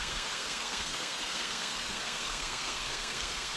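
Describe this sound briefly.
Thin, multi-tiered waterfall spilling down a rock face into a rocky pool: a steady, even rushing hiss of falling water, with a few brief low thumps now and then.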